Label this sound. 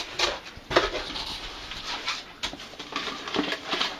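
breathing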